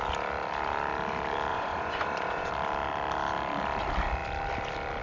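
Shallow seawater sloshing and lapping around a person's legs as they wade among rocks, with small splashes. A steady mechanical hum runs underneath.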